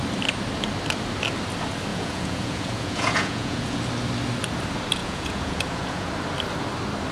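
Kittens crunching dry cat kibble: scattered small sharp crunches, and a short burst of rustling noise a little over three seconds in, over a faint low background hum.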